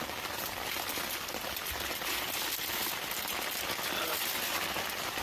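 Rain pattering on a nylon tent, heard from inside: a steady hiss of many small drops striking the fabric, with no break.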